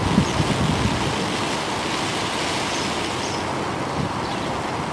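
Class 201 'Hastings' diesel-electric multiple unit approaching, its running faint under a steady hiss of wind on the microphone, with low buffeting from the wind in the first second.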